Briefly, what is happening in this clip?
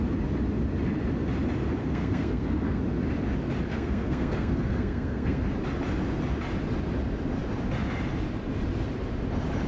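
New York City subway train running along elevated track.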